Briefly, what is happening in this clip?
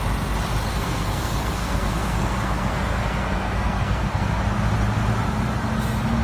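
Loaded heavy diesel dump trucks driving past one after another, engines running under load.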